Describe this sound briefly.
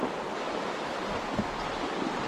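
River water rushing through a shallow riffle around a drifting raft, with wind gusting on the microphone.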